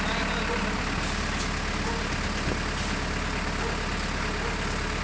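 A large truck's diesel engine idling steadily close by, a constant low hum.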